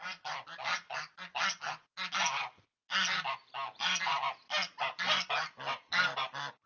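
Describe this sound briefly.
A flock of domestic geese honking.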